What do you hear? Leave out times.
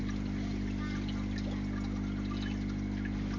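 Steady hum of an aquarium's pump or filter running, with water trickling and splashing at the tank surface.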